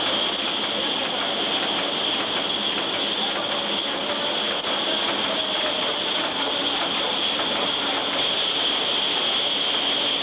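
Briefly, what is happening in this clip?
Pilfer-proof cap making machinery running.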